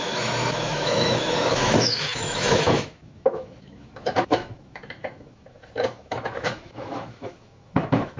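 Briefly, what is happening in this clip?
Workshop handling sounds.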